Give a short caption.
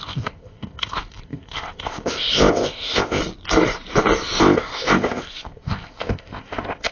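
Close-miked eating sounds.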